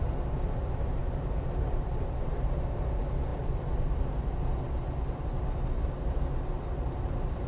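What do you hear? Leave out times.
Semi truck driving at steady speed: an even low drone of the diesel engine and tyre and road noise.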